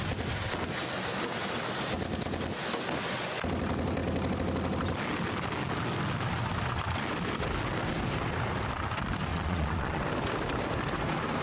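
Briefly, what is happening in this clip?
Battle sounds: dense, continuous machine-gun and rifle fire with booms of shells, over the low running of a tank engine.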